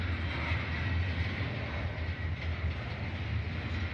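Norfolk Southern double-stack intermodal freight train rolling past, its container cars' wheels making a steady deep rumble on the rails.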